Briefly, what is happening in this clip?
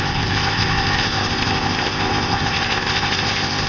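Small scooter engine buzzing at a steady cruise with an unchanging pitch, over a steady rush of road and wind noise.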